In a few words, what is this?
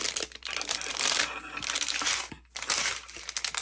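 plastic wrap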